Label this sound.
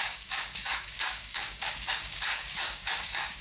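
pepper mill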